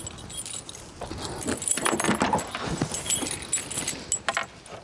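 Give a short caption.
Jangling and clinking handling noises as a shoulder bag is slung on and gear is taken from a small hatchback.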